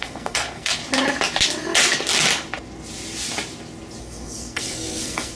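Sugar being measured and poured: a quick run of clicks, taps and plastic-bag crinkles from the sugar bag and measuring cup, then softer hissing as sugar pours from the cup into a saucepan.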